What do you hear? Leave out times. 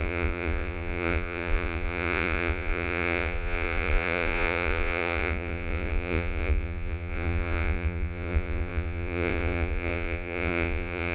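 Street stock race car's V8 engine running hard on a dirt oval, heard from inside the car, its pitch rising and falling as the driver works the throttle through the turns, with rattling from the car and rushing noise.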